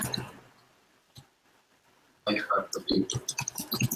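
Computer keyboard typing: a quick run of key clicks starting about two and a half seconds in, after a short silence.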